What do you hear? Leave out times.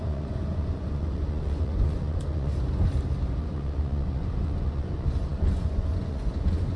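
Ride inside a moving city transit bus: a steady low engine and drivetrain rumble with road noise.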